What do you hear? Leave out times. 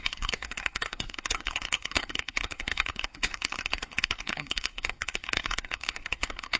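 Fast, continuous typing on a custom 60% mechanical keyboard: lubed and filmed Durock linear 67g switches on a polycarbonate plate in a YMDK Diamond frosted polycarbonate case, with XDA keycaps. Dense, rapid keystroke clacks with a few brief pauses.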